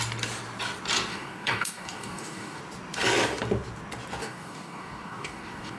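Spoons, forks and chopsticks clinking and scraping on ceramic plates and bowls as two people start eating: a few scattered clicks, and a longer scrape a little past two and a half seconds in.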